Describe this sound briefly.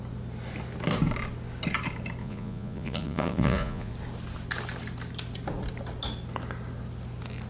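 Wire strippers cutting and stripping short scrap pieces of electrical wire, with the wires handled: scattered sharp clicks and snips, three louder snaps among lighter ones, over a steady low hum.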